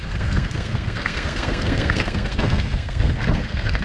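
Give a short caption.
Mountain bike riding fast down a dirt singletrack: tyres rolling over dirt, leaves and rocks, with the bike rattling and knocking over bumps throughout. Wind rumbles steadily on the microphone.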